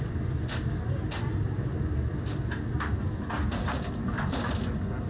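About ten sharp clicks and knocks at uneven spacing over a steady low rumble.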